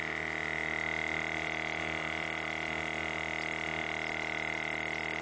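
A 300 W, 23 A portable electric tyre inflator running steadily, pumping up a car tyre from zero pressure; the pressure is still low, with the gauge needle slowly climbing.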